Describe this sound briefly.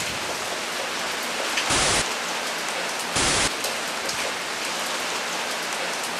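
A steady hiss like heavy rain, broken by six short, louder bursts of static-like noise that start and stop abruptly.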